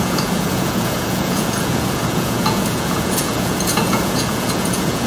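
A few faint, sharp metal clicks and taps, mostly in the middle, as the parts of a direct shear box are fitted together and a locking screw is turned to hold the upper frame on the lower frame. A steady low room hum runs underneath.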